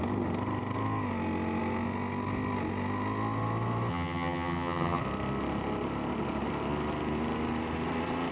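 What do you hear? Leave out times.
Aprilia RS125's two-stroke single-cylinder engine running while the bike rides in slow traffic.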